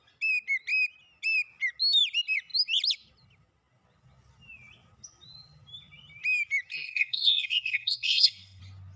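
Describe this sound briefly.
Oriental magpie-robin (kacer) singing in bursts of fast, high, varied whistled notes.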